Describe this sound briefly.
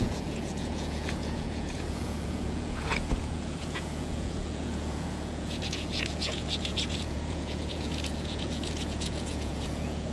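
A steady low mechanical hum with faint scraping and clicks of a fillet knife cutting a sheepshead on a wooden board.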